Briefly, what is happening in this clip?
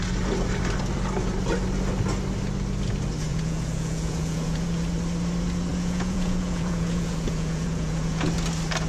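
Infiniti FX35's V6 engine running with a steady low hum, heard inside the cabin.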